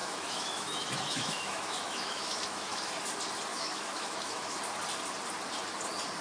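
Steady background hiss with faint bird chirps about half a second in, and a single soft knock about a second in.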